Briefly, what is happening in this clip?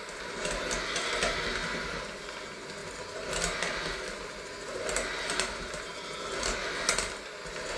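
Electric hand mixer running steadily, its beaters churning thick dough and knocking against a stainless steel bowl.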